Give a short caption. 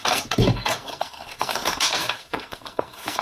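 Clear plastic packaging crinkling and clicking as hands pull plastic spools of glitter ribbon out of it: a quick, uneven run of crackles and taps.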